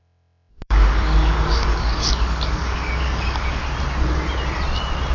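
Outdoor ambience that starts suddenly about half a second in: a steady low rumble with birds chirping now and then.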